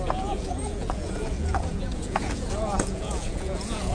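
Concrete paving stones being prised up and knocked against each other, a few irregular sharp stone-on-stone clacks, over the chatter of a crowd.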